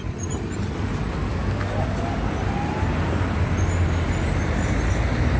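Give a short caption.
City street traffic noise: a steady low rumble of passing vehicles.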